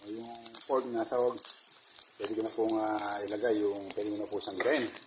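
Diced pork frying in its own rendered fat in an electric grill pan: a steady sizzle with small popping crackles, under a person talking.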